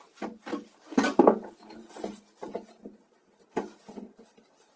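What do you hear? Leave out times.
Wooden parts being handled on a wooden workbench.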